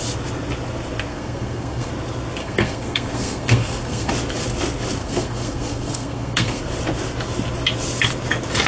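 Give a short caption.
Paper rubbing and rustling as a hand smooths an old recipe card down onto a sheet of paper, with a few sharp taps and clicks.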